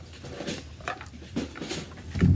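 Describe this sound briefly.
Scattered light clicks and handling noises of plastic parts being fitted and snapped into a toy RC boat.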